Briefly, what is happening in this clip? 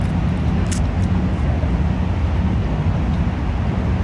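Steady low rumble of background road traffic with a low hum, broken by a few short faint clicks.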